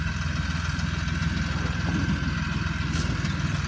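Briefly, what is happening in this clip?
Small farm tractor's engine running steadily as it pulls a plough through the field.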